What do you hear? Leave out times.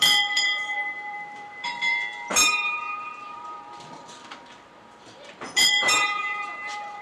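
Small bells on a row of spinning prayer wheels ringing.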